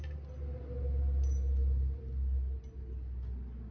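Small metal hardware clinking a few times as a nut is hand-tightened onto a bolt in the front suspension, with light metallic rings. A loud low rumble runs underneath and swells about a second in.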